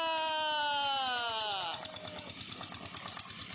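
A man's long drawn-out call, held on one slowly falling note, ending about halfway through. Under it, the single-cylinder engine driving the tubewell pump runs with a steady, rapid thudding, left alone in the second half.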